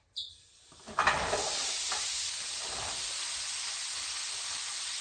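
Sliced mushrooms dropped into a hot, dry frying pan with no oil: sizzling starts suddenly about a second in and then holds steady.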